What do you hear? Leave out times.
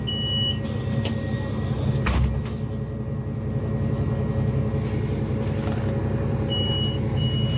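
Interior of a Solaris Urbino 12 III city bus: the engine runs steadily as the bus draws up and stands at a stop.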